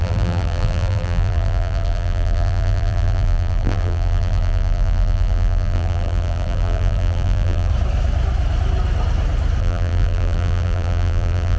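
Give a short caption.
Brand-new 2023 Harley-Davidson Low Rider ST's Milwaukee-Eight 117 V-twin idling steadily on its first run.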